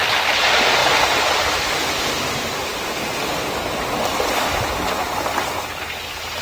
Soundscapes > Nature
Waves on Wet Stones
Recording of a shoreline in Maine. Waves breaking and receding over a beach of smooth stones, creating an interesting rattling sound.
Beach, Ocean, Rocks, Shore, Stones, Tide, Waves